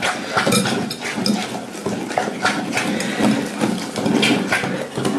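Whisk stirring a thick shortbread dough in a glass bowl: quiet, irregular scraping and soft clicks of the wires against the glass, with the squelch of the stiff dough.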